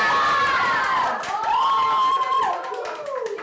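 A group of people cheering and shrieking with high voices, several drawn-out cries overlapping, loud for about three seconds and easing somewhat near the end.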